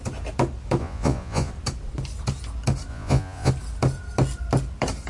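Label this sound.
mortar and pestle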